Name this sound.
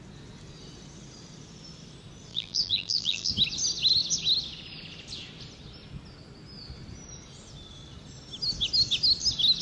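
bird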